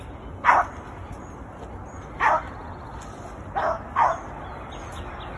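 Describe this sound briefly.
A beagle hound barking on a rabbit's track, about eleven short, sharp barks at uneven gaps.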